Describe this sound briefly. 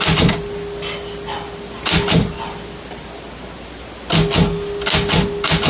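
Royal manual typewriter being typed on.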